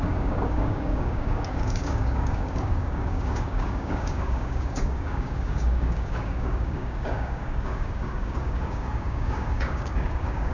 Ob železnici, Maribor, Slovenia - corners for one minute
one minute for this corner - ob železnici 4